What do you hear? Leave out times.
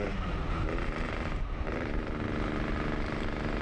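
Yamaha RX-King's 135cc two-stroke single-cylinder motorcycle engine running under way.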